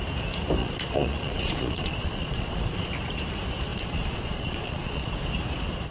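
A wood campfire burned down to glowing embers, crackling softly with scattered small pops, over a steady high-pitched chirring of insects.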